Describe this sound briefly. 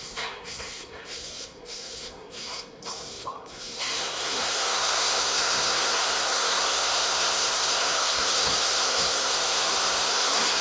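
Aerosol spray paint can spraying.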